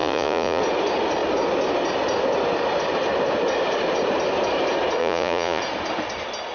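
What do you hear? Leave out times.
Intermodal container freight train's wagons rolling past with steady wheel-on-rail noise.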